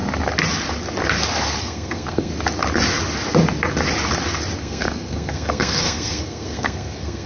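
A hand mixing sliced onions with beaten egg, spices and gram flour in a large bowl for onion bhaji batter: irregular squelching and rustling, with sharp clicks every second or so.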